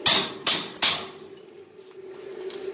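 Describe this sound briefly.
Hand hammer striking at the foot of a steel door frame being fitted into a doorway. There are three quick blows.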